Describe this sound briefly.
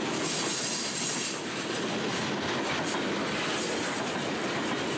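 A long freight train of loaded lumber flatcars, boxcars and tank cars rolling past close by: steady rumble of steel wheels on rail with clicks over the rail joints.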